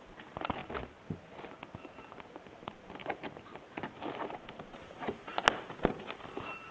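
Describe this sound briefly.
Plastic toy packaging crinkling and clicking as a boxed doll set is handled and pulled at.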